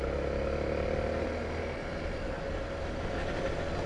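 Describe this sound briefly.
A 250 cc single-cylinder trail motorcycle engine running under load on a dirt road, its revs rising and falling several times with the throttle.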